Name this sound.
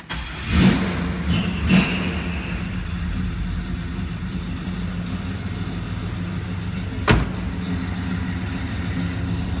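car engine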